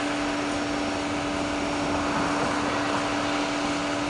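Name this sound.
machine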